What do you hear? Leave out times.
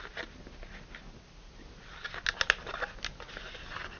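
Thin high-impact polystyrene sheet crinkling and crackling as it is bent back and forth along a scored line to snap out a vacuum-formed porthole.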